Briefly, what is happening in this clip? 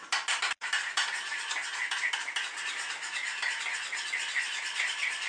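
A spoon stirring a thick homemade barbecue sauce of ketchup, mustard, vinegar and sugar in a ceramic bowl, scraping against the bowl in quick, regular strokes.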